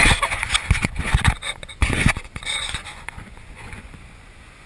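Rustling and scraping with a few sharp knocks on the camera housing, the handling noise of an action camera being held and moved; it dies away after about two and a half seconds.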